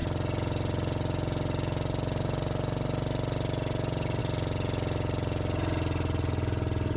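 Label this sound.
boat engine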